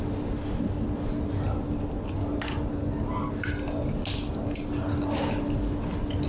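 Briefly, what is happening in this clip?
A person chewing and biting food close to the microphone, with short crunchy clicks.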